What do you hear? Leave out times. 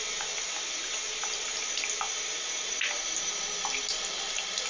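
Tap water running steadily into a bathroom sink and over a budgerigar bathing under it, with a few brief sharp sounds scattered through.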